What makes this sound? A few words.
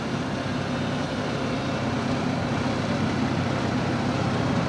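truck engine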